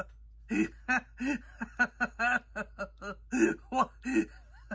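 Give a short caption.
A person laughing.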